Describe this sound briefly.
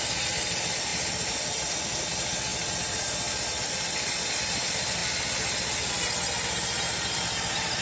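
Portable sawmill running and cutting through a log, a loud, steady sawing noise.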